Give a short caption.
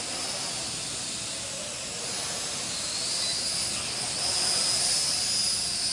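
Small RC quadcopter's motors and propellers running in flight, a steady high-pitched whine over a hiss, the whine's pitch wavering up and down as it hovers and manoeuvres.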